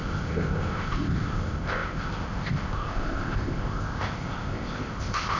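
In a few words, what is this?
construction work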